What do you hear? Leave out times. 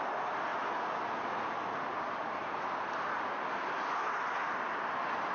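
Motorway traffic passing below.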